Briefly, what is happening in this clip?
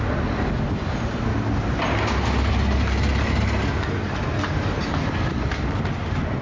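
Steady city street traffic noise.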